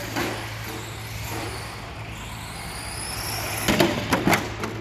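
Arrma Senton Mega 4x4 RC truck with a brushed electric motor, its motor and drivetrain whirring and rising and falling in pitch as it runs and jumps over the dirt. About four seconds in, a quick run of sharp knocks and clatter as the truck hits something close by.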